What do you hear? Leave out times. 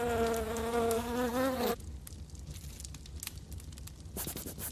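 A fly buzzing in flight.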